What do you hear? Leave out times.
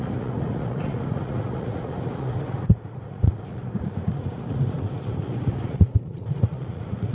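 H0-scale model train running along its track, heard from a camera riding on board.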